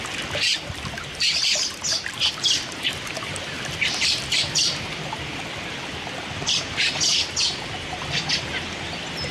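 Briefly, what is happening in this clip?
Fieldfare fledglings calling: many short, high calls, alone or in quick runs of several, over a steady background hiss.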